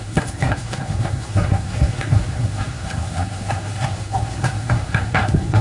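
A knife cutting through the flaky puff-pastry crust of a baked leek tart in a ceramic dish: a run of small crackles and clicks, with a louder cluster near the end.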